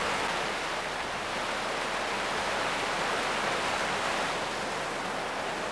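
Small waterfall pouring into a pool: a steady, even rush of falling water.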